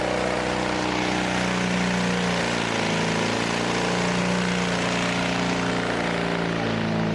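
The engine of a 1930 Rosenbauer portable fire pump running steadily under load while it pumps water to the hose lines, its pitch wavering slightly a few times.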